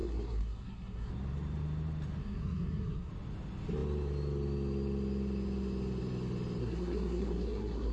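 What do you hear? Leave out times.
Cummins ISX diesel in a 2008 Kenworth W900L, heard from the cab, pulling under load with a high whine that rises as it pulls.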